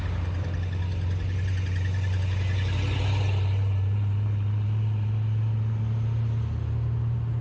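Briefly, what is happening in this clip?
Engines of classic Chevrolet pickup trucks idling and running steadily as a slow line of them drives past one after another.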